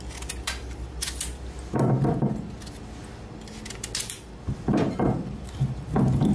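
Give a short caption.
A knife slicing through raw peeled potatoes in short crunches, and potato halves knocking into a glass bowl, several times over.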